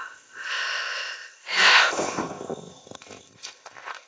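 A person breathing hard in and out while walking, about one breath a second, with a short voiced exhale about two seconds in, then a few light clicks near the end.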